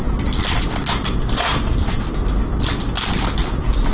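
Foil trading-card pack wrapper crinkling as it is opened, and the stack of cards rubbing together as it is handled, in several short rustles.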